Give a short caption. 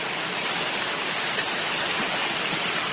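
Shallow water rushing steadily over a smooth rock slab of a natural water slide.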